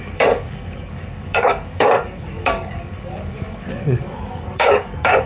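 Spatula stirring and scraping a stir-fry of baby corn, mushrooms and meat in a nonstick wok: six sharp scrapes and knocks, two of them close together near the end, over a low sizzle.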